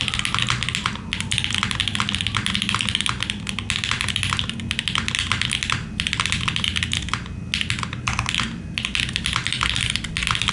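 Typing on a Navi60 custom 60% mechanical keyboard built with Tangie switches, GMK keycaps and an O-ring-mounted aluminium plate: a fast, continuous run of key clacks with a few short pauses. The sound is muted and soft, the traditional O-ring sound, which the typist puts partly down to the switches being a little over-lubed.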